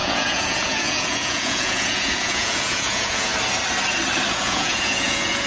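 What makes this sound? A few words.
robot vacuum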